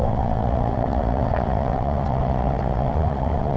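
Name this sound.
background noise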